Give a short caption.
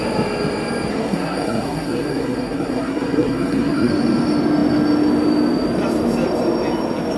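London Underground 1995 Stock train approaching and slowing, its electric traction whine falling steadily in pitch as it brakes.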